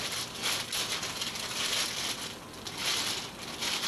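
Clear plastic wrapping crinkling and rustling in a run of short, irregular bursts as it is pulled off a new fishing rod.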